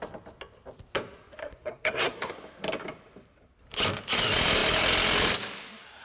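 Metal clicks and knocks as the brace and its bolts are handled, then a cordless power tool runs a bolt in for about a second and a half, a loud mechanical rattle that dies away near the end.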